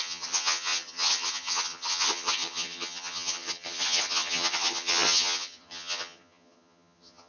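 Clear plastic sleeve crinkling as a spiral-bound desk calendar is handled and slid out of it: a dense run of quick crackles that stops about five and a half seconds in.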